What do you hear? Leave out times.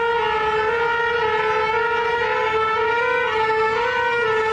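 Two-tone sirens of preserved fire engines sounding together, their alternating high and low notes overlapping out of step.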